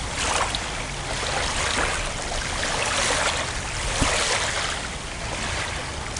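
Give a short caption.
Small river waves lapping at the bank.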